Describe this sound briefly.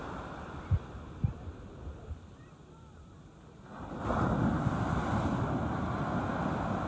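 Atlantic surf breaking on a sandy beach, with the rush of foam washing up the sand. It comes in three surges.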